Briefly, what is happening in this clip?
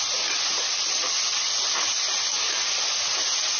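Tomato, onion and ginger-garlic paste sizzling in oil in a pressure cooker, stirred and scraped with a metal spoon: a steady frying hiss with frequent irregular clicks of the spoon against the pot.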